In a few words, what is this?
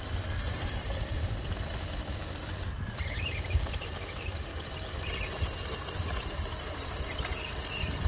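RC bulldozer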